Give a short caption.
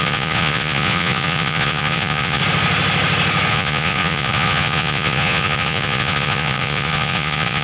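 Single-cylinder 24 hp dompeng diesel engine running steadily, belt-driving a sawmill band saw.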